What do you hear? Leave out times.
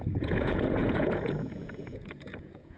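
Scuba diver breathing through a regulator.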